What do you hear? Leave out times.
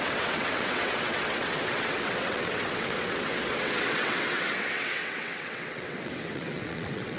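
Aerospike solid rocket motor burning HTPB composite propellant, igniting on a static test stand.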